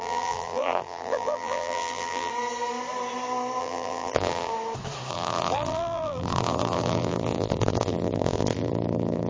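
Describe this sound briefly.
Rally car engine revving hard through its gears along the stage, the pitch rising and falling again and again as it accelerates and brakes between corners.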